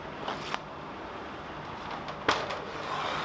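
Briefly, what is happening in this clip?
Handling noises of a picture frame and a large sheet of paper: a few sharp clicks and knocks as the frame is moved on the table.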